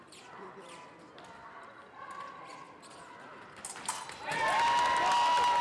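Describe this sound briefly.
Épée fencing footwork and blade contact: short knocks, stamps and clicks.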